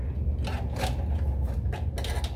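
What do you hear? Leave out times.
Scattered small clicks and rattles of wires and terminal hardware being handled inside a sheet-metal control box, over a steady low hum.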